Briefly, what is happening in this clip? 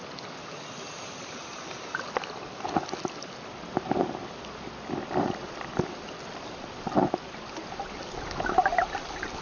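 River water rushing steadily over the riffles.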